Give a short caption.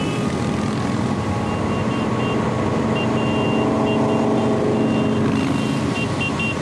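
Steady din of many motorcycle engines streaming past on the highway, their pitches overlapping as bikes come and go.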